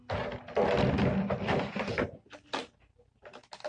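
Packaging rustling and bumping as it is handled and searched through by hand, in a dense stretch of noisy rustles for about two seconds, then a few short scattered ones.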